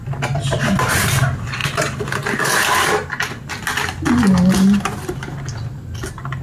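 Cardboard box and packaging being handled: a run of small clicks, taps and rustles as a hair-dye box is opened and turned over. A brief low voice sound comes about four seconds in.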